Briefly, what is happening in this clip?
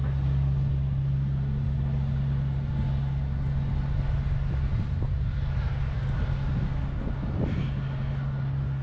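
Steady low hum of a car driving slowly along snowy streets, with tyre and road noise and a few irregular knocks.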